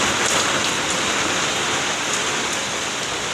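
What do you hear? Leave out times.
Steady heavy rain.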